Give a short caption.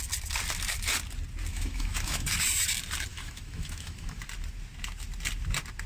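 Thin metallic foil wrapper crinkling and tearing as it is peeled open by hand, in quick irregular crackles with a few louder rips.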